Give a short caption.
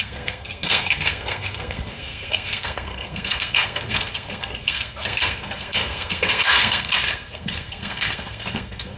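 Rottweiler licking and nosing the last dry kibble around a stainless steel bowl, the metal bowl clinking and scraping in irregular knocks.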